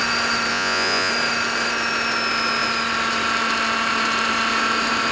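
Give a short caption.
Electric motor of an AXN foam RC plane, picked up by the plane's onboard camera: a steady hum with a high whine that rises and falls several times as the throttle changes.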